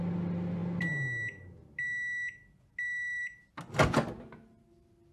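Microwave oven running with a steady hum that winds down as its timer ends, then three beeps about a second apart signalling the cooking is done, followed by a loud clunk about four seconds in.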